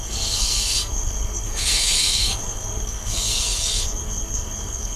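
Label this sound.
barn owl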